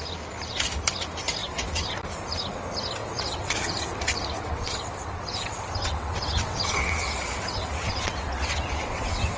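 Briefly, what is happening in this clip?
A small folding steel stove (Bushbox LF) full of charcoal being handled and moved with a gloved hand: scattered metal clicks and knocks, with steps and scrapes on gravel. Under it runs a steady low rumble of motorway traffic.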